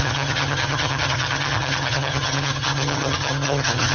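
Paragon 2-band badger shaving brush working soap lather on a bearded face: a faint, continuous scrubbing and crackle of wet bristles and lather, over a steady low hum. The lather is overhydrated.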